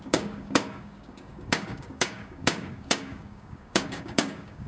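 Small body hammer tapping ripped aluminium on a camper's side panel back flat, about eight sharp taps roughly half a second apart.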